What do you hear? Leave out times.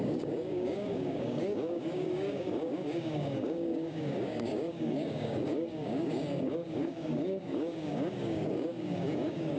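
A line of motocross bikes.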